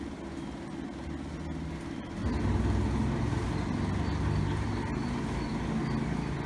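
Steady low background rumble, like distant traffic, growing louder about two seconds in and then holding even.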